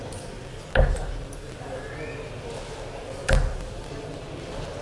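Two steel-tip darts striking a Winmau Blade 6 bristle dartboard, two sharp thuds about two and a half seconds apart.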